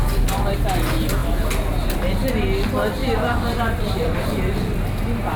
中正路, Xizhi Dist., New Taipei City - Traditional markets
New Taipei City, Taiwan